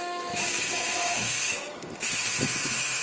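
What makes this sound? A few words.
drill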